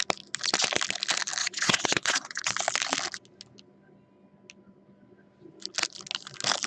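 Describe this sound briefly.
Plastic foil wrapper of a trading card pack being torn open and crinkled by hand.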